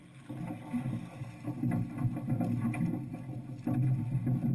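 Cast net full of mullet being hauled out of the water and over a boat's side: water splashing and a few sharp knocks, the clearest about two and four seconds in, over a low uneven rumble.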